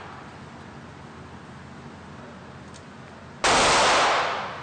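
A single loud handgun shot about three and a half seconds in, its echo dying away over a second or so off the walls of an indoor range; the tail of a previous shot fades out at the start.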